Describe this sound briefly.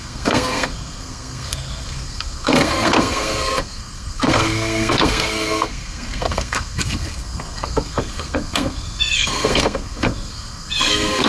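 Clicks and knocks of parts being handled inside a car door.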